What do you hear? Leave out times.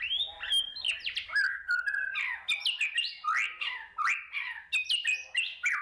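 White-rumped shama (murai batu) singing.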